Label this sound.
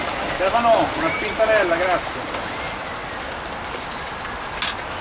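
voices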